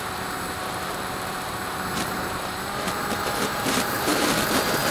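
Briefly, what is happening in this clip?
Bixler 2 model plane's electric motor and pusher propeller running steadily, heard from the onboard camera along with wind rushing over the airframe.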